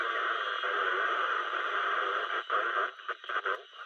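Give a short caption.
CB radio on 27 MHz giving out steady static and interference through its speaker, with faint wavering traces of garbled signals in the noise, the sound squeezed into a narrow band as from a small radio speaker.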